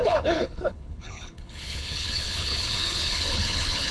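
Men laughing for the first second or so, then a steady whirring noise that sets in and grows gradually louder over the last two seconds.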